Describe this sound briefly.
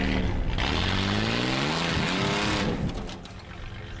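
Rock crawler's engine revving hard, its pitch climbing and wavering, with the hiss of its tires spinning and throwing dirt on a steep climb.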